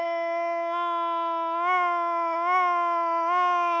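A radio football commentator's long held goal shout, one sustained "gooool" at a near-steady pitch with slight wavers, calling a goal just scored.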